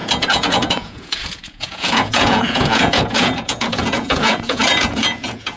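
Rattling metal clicks and scraping as the tractor's front air-conditioning condenser core is pulled out of the radiator stack, in two bursts with a short pause about half a second in.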